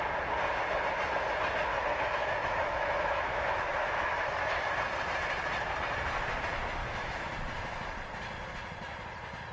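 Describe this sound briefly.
Freight train wagons rolling along the track, with steady ringing tones in the rolling noise.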